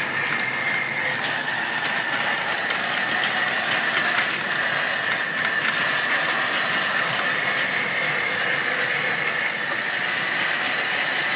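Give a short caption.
Model railway goods train of small plastic wagons running round the track, with a steady high whine over the running noise.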